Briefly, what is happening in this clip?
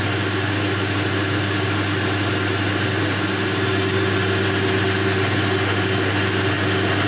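Boxford metal lathe running steadily with a low motor hum while a tool turns down a small rod held in the chuck.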